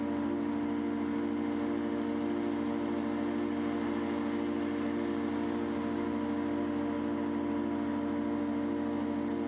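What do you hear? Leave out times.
Walker riding mower's engine running at a steady, unchanging speed while mowing, a constant engine drone.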